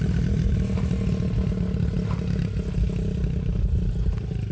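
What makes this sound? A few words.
dirt bike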